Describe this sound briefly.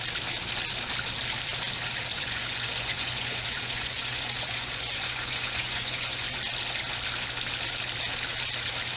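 Steady trickling and splashing of water from a backyard koi pond, with a steady low hum underneath.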